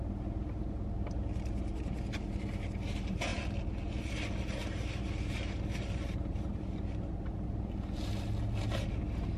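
Car idling, heard from inside the cabin as a steady low hum, with scattered rustles and scrapes from handling a cardboard donut box and the chewing of people eating donuts.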